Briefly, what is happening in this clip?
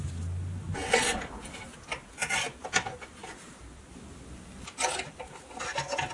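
Metal clinks, knocks and scrapes from a pressed-steel toy truck body and its wheel axles being handled and worked with a metal rod, in several short spells.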